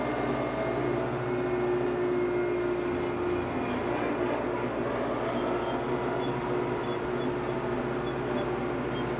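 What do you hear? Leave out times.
Kubota MX5400 utility tractor's four-cylinder diesel engine running steadily while it works gravel.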